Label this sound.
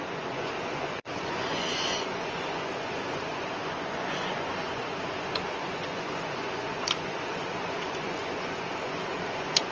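cat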